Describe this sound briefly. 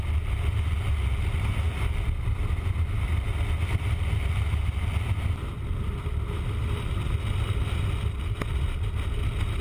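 Motorcycle cruising at highway speed: steady wind rush buffeting the bike-mounted microphone, over the engine's drone and tyre noise.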